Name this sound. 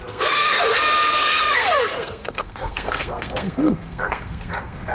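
chainsaw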